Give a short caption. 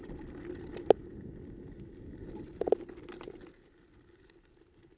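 Mountain bike rolling fast over a rocky dirt trail.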